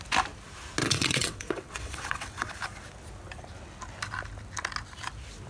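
Handling noise: a sharp click, then about half a second of crackling rustle, then a few light scattered clicks as a used cordless screwdriver is handled.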